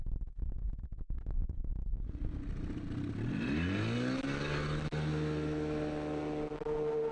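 Evinrude E-TEC 60/40 two-stroke jet outboard revving up as the jon boat pulls away from the bank. The engine pitch rises about three and a half seconds in, then holds steady under the hiss of the jet's water spray. Before that there is a low rumble with scattered knocks.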